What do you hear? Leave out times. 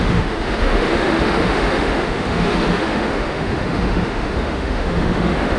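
Heavy rain on a moving car and tyres hissing through water on the wet road, heard from inside the cabin.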